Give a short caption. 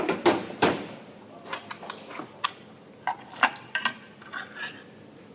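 Hand tools clinking and scraping against a Subaru EJ20 engine block as it is taken apart.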